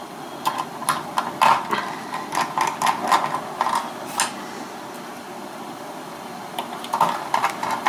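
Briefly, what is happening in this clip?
Small screwdriver and screws clicking and tapping against a graphics card's metal backplate as screws are refitted: scattered light clicks.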